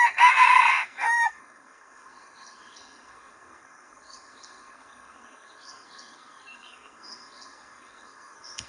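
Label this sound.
rooster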